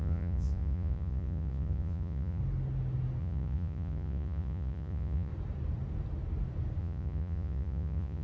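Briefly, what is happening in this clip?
Car engine heard from inside the cabin, idling low while stopped.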